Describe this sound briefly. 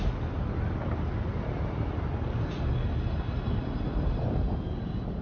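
Dockside ambience: a steady low mechanical rumble.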